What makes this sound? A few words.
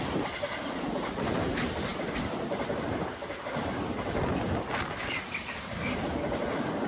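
freight train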